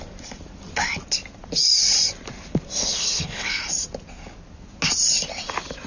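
A child whispering in about three short, breathy bursts, with a few faint taps between them.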